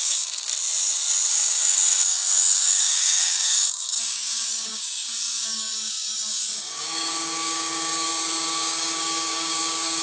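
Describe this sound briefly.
Belt grinder running with a steady motor hum and a dense grinding hiss as rusty steel gun parts are pressed against the abrasive belt, in several separate passes that start and stop.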